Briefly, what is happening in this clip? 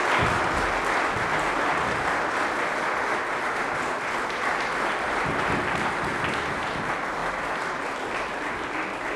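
Church congregation applauding, many hands clapping steadily and slowly dying away.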